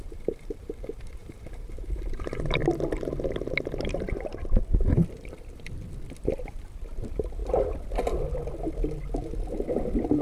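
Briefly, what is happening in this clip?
Underwater sound heard through a submerged camera.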